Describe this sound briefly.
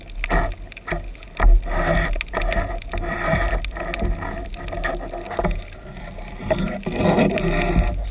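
Water sloshing and splashing against the bow of a narrow paddled boat, with a low wind rumble on the microphone.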